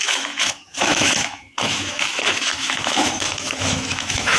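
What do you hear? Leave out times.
A sheet of paper being folded and creased by hand into an origami swan.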